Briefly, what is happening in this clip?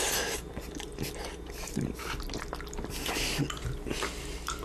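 Close-miked chewing of a mouthful of lasagna, with wet, smacking mouth clicks.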